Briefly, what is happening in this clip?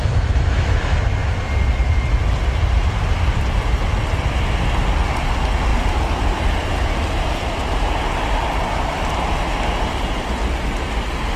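Jet engines of an Airbus A320-family airliner on a wet runway.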